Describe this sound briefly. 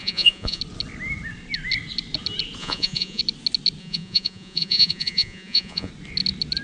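Small songbirds chirping repeatedly in woodland.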